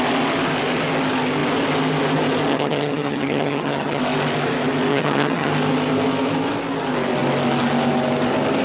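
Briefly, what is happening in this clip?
A pack of modified race cars' V8 engines running hard, with the pitch sliding up and down continuously as cars pass by.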